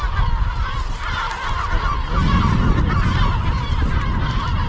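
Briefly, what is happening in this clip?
A colony of large gulls calling: many overlapping short, harsh calls. These are adults upset at their nests and chicks being approached. Wind rumbles heavily on the microphone underneath.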